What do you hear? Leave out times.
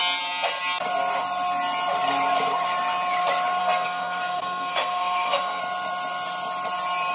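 Small electric power tool running steadily with a high motor whine, with several harsher surges as it bites into the wood.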